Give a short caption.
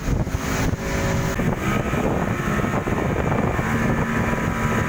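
Speedboat outboard motor running at speed, with wind buffeting the microphone and water rushing past the hull.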